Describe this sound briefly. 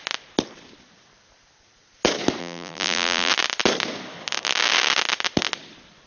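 Consumer fireworks cake (Alamo Fireworks #0890 The Bandit) firing its shots.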